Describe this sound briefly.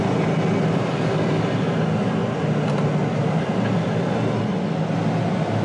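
Deutz-Fahr 9340TTV tractor's six-cylinder diesel running steadily under load while pushing corn silage with a dozer blade, heard from the cab.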